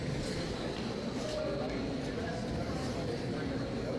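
Indoor RC race ambience: electric Traxxas Slash-type short-course trucks running laps on the track, mixed with the voices of people in the hall. A faint steady high tone sounds throughout.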